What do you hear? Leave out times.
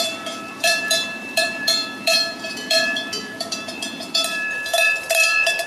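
Neck bells on grazing goats and sheep jingling and tinkling.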